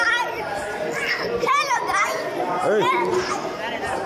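Crowd chatter with children's high-pitched voices calling out, loudest twice: a little under two seconds in and again about three seconds in.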